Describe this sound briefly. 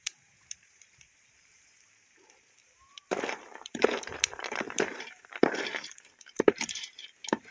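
Palm kernels roasting in a metal pot, hissing and popping with many small sharp cracks as they release their oil.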